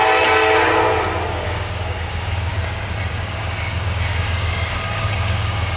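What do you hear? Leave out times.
Freight train locomotive's air horn sounding the grade-crossing signal: two long blasts, three short ones and a final long blast, over the low rumble of the diesel engine. Afterward the train's cars roll past with a clickety-clack of wheels on rail joints.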